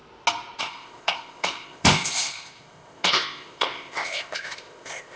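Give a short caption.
Hammer blows on a sheet-metal patch panel.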